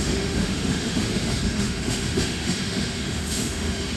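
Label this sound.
freight train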